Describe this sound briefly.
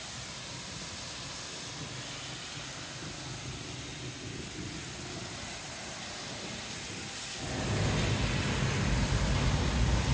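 Street noise after rain.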